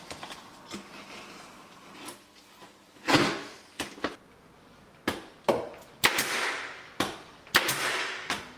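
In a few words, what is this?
staple gun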